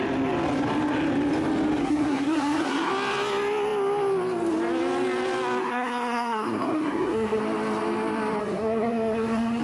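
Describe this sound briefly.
Super Buggy autocross racing buggies' engines running hard, revving up and dropping back again and again as they race through corners on the dirt track, with more than one engine heard at once.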